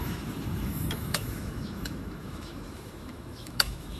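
Road traffic rumbling steadily, with a faint click a little after one second and a single sharp click near the end.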